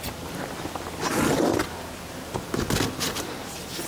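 A lead-filled brass slug with a nail being pushed by hand into a homemade airgun's metal barrel: a scraping rub about a second in, then a few sharp metal clicks.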